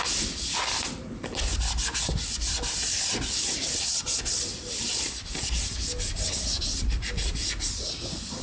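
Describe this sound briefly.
Disinfecting wipe pulled from its plastic canister with a few light clicks.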